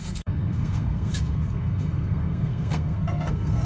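An engine idling with a steady low drone, with a few light metallic clicks of tools over it.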